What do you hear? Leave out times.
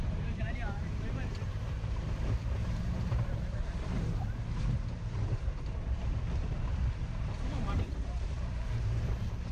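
Low, steady rumble of a Tata Sumo's engine and tyres on a rough, rocky dirt road, heard from inside the cabin, with wind noise on the microphone.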